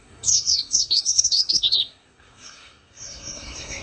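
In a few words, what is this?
white-eye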